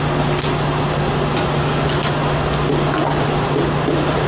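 Marker writing on a whiteboard: a few faint, short scratchy strokes over a steady low hum.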